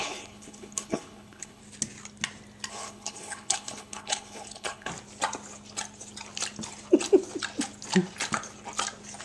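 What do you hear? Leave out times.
Pigs eating ice cream: steady wet smacking and chomping made of many quick clicks.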